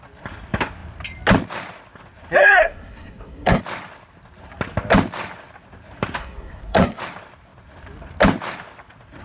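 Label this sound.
rifle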